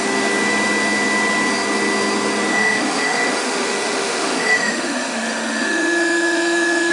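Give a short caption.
Upright vacuum cleaner running on carpet.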